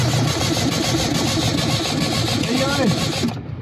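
Suzuki Cultus 1000cc three-cylinder engine cranking on the starter with an even, rapid pulse, after its head gasket replacement. It stops suddenly about three and a half seconds in.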